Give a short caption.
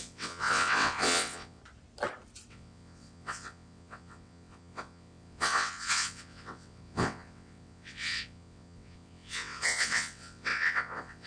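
Hands handling small plastic containers: clicks of lids and cases being opened and set down, with crinkling rustles of plastic.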